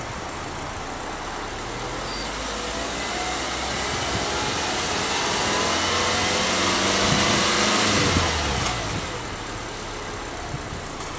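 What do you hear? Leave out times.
Subaru Legacy B4 2.5i's flat-four boxer engine, heard at the tailpipe, revved slowly while parked.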